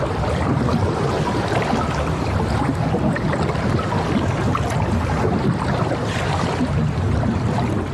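Rushing, splashing sea water, a steady dense noise with no tones.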